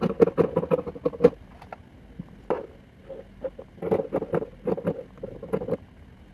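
Scissors snipping through folded paper interfacing in two runs of quick cuts, stopping near the end.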